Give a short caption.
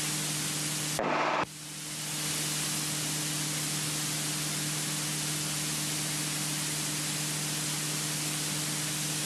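Single-engine light aircraft's piston engine and propeller in cruise, heard from inside the cockpit as a steady hiss over an even low hum.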